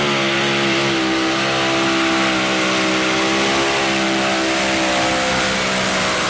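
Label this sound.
tractor engine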